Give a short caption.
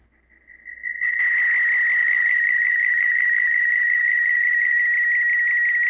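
A loud, shrill whistle with a rapid flutter.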